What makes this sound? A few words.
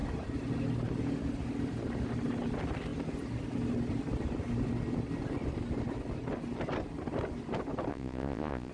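motorboat engine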